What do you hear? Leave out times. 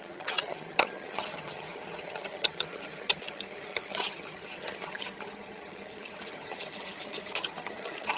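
Hands scrubbing the metal rods of a TV antenna in soapy water in a plastic bucket: steel wool and a brush scraping on the rods, with squelching and splashing of the suds.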